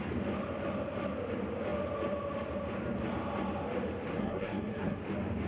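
Stadium crowd noise from football supporters: a steady din with faint, drawn-out singing or chanting voices.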